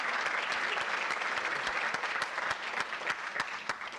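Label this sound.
applause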